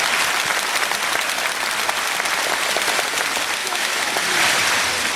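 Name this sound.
applause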